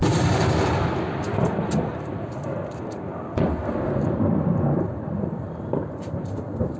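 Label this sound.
explosion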